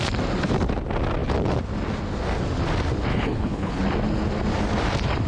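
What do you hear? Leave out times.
Kawasaki STX160 jet ski running under way, its engine drone buried in heavy wind buffeting on the microphone, with the hull slapping through choppy water.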